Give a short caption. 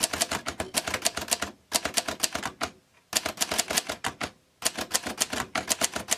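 Typing on a 1962 Hermes 3000 manual portable typewriter.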